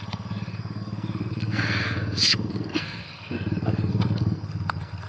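A motorcycle engine running at low revs with a fast, even firing pulse, and a brief sharp rushing noise about two seconds in.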